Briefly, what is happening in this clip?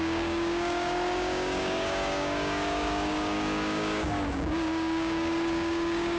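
Spec Corvette race car's V8 engine at full throttle, heard from the cockpit. It climbs in pitch through the gears with a short drop at each upshift, holds a high steady note.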